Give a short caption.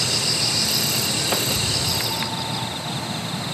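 Crickets and other insects chirping in rapid, evenly pulsed trills over a steady outdoor hiss.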